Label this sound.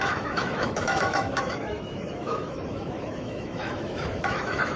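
ladle and pan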